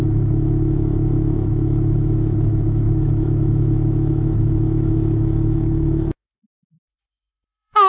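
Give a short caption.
Honda ST1300 Pan European's V4 engine running at a steady cruise, mixed with wind and road noise as heard from the rider's position.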